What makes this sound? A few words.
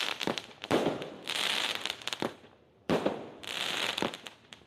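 fireworks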